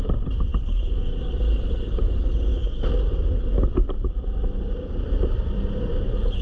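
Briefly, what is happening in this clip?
Go-kart driven at speed, heard from a camera mounted on the kart.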